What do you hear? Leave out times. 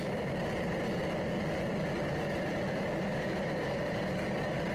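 Steady, loud roar of commercial gas wok burners in a Chinese restaurant kitchen.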